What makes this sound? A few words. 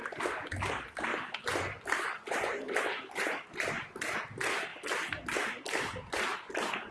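applause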